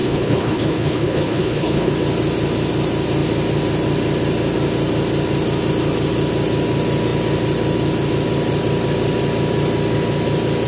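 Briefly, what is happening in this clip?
Air compressor running steadily, a continuous hum with a rapid low pulse, under a constant hiss.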